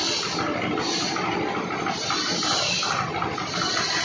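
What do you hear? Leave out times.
Plasma cutter cutting carbon steel plate.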